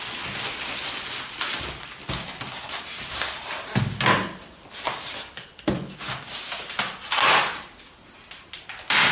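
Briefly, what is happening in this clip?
Packaging being handled during an unboxing: plastic wrapping, a plastic box and white foam packing blocks rustling, scraping and knocking in irregular bursts, with a few sharp knocks.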